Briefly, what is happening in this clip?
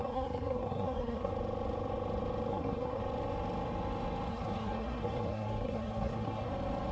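Motorcycle engine running steadily at highway cruising speed, under a constant rush of wind and road noise.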